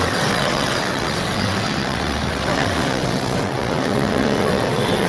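A steady hiss of air escaping from a lorry's tyre as it is let down.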